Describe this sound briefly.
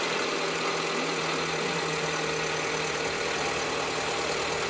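Renault Clio III engine starting and settling straight into a steady idle, running through a newly replaced intermediate (middle) exhaust section.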